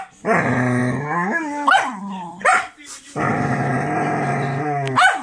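A dog growling in two long, low, steady growls, broken by about four short, sharp barks.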